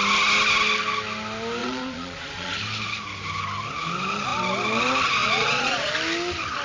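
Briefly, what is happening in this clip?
BMW M3 drifting.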